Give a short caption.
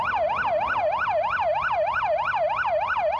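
Police car siren on a fast yelp.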